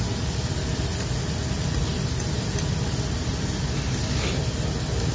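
Steady diner background noise: a low rumble and hum under an even hiss, with a faint click about four and a half seconds in.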